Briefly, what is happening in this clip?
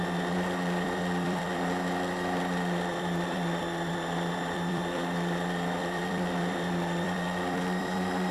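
A 450-size quadcopter's four Multistar 2212 920kv brushless motors spinning 10x4.5 propellers in flight, heard close up from a camera mounted on the frame. It is a loud, steady drone with a strong low hum that wavers slightly in pitch.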